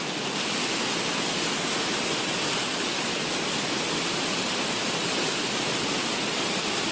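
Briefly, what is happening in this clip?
Waterfall pouring over rocks close by: a loud, steady rush of white water.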